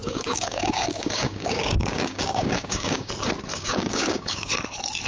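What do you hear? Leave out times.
Close-miked biting and chewing of chunks of white ice: a dense, continuous run of crisp crunches and crackles as the ice is bitten off and ground between the teeth.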